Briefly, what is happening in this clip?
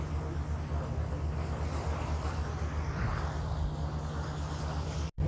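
Steady low drone of the passenger ship's engines under a hiss of wind and sea.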